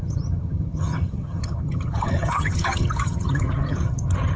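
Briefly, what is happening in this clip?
Outdoor background at a pond's edge: a steady low rumble with faint, scattered short bird chirps and a few brief rustles of handling.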